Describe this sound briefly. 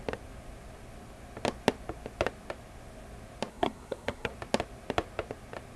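Long fingernails scratching slowly and tapping on a cardboard box, with many sharp, irregular taps.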